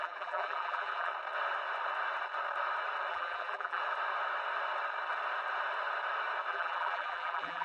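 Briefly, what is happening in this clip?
Moonraker Minor 40-channel UK FM CB radio hissing steadily from its speaker with the squelch open: receiver static on empty channels, nobody transmitting.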